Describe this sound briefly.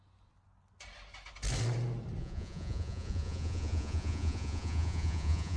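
Phone-recorded clips of a Dodge Charger SRT8 392's 6.4-litre HEMI V8 running and revving.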